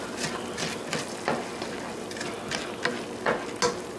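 Spoon stirring broccoli and instant rice in a saucepan of hot, steaming water, with a handful of sharp clicks of the spoon against the pan over a faint steady hiss.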